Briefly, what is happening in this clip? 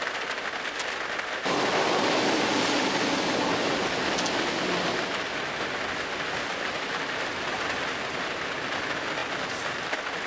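Heavy rain falling on a small van's roof and windshield, heard from inside the cabin as a steady hiss.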